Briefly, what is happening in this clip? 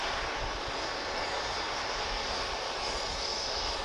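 Eurocopter EC135 P2+ helicopter running on the ground, its twin Pratt & Whitney PW206B turboshaft engines and main rotor turning steadily: a constant high turbine whine over the rushing rotor noise and a low rumble.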